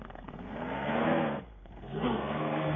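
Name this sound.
paramotor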